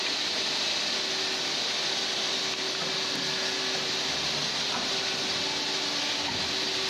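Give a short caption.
Hydraulic power unit of a CNC pipe bending machine running, a steady hum with hiss.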